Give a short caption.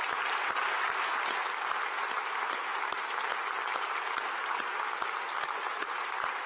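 Large audience applauding steadily.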